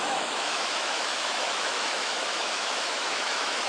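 River rapids: a steady, even rush of churning whitewater.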